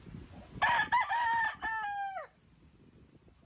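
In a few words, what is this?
rooster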